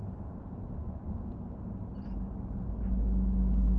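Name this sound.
bird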